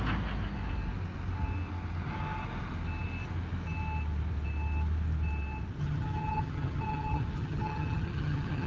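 A vehicle's reversing alarm beeping at an even pace, about three beeps every two seconds, over the low rumble of an engine that swells briefly about eight seconds in.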